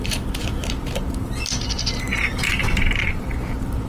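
Screw cap being twisted off a plastic bottle of carbonated Mountain Dew: a sharp click, then a run of small clicks as the cap turns and the seal breaks, and another sharp click about one and a half seconds in. This is followed by about a second of fizzing.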